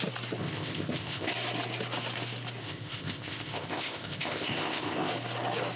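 Magic: The Gathering cards and their foil pack being handled by hand: faint rustling and scattered light clicks, with one sharper click about a second in, over a steady low hum.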